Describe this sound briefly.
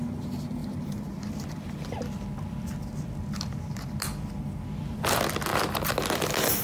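Plastic courier pouch crinkling and tearing as hands pull it open, in irregular bursts of rustling.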